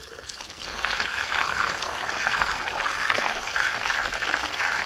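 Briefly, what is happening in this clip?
Garden hose pouring water into a strawberry barrel, splashing onto the soil and leaves.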